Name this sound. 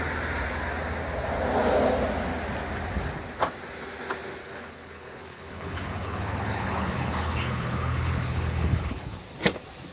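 car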